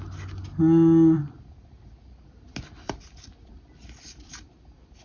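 A short hummed 'mm', one steady held note, about a second in. Then faint clicks and papery rustles of trading cards being slid apart and flipped through in the hands.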